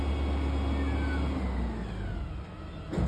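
Peterbilt 320 front-loader garbage truck's engine held at raised revs to drive the hydraulics while the lift arms lower an emptied dumpster. The revs drop off about halfway through. Near the end comes a loud clatter as the metal dumpster comes down onto the pavement.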